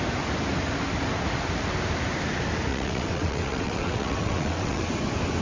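Steady rushing of a waterfall and the creek running through the canyon below.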